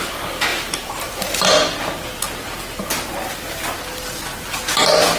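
Screwdriver prying at a U-joint retaining clip in a driveshaft yoke: light metal ticks and scrapes, with two louder short metallic clinks, one about a second in and one near the end.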